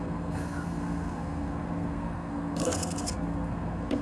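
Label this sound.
model airplane engine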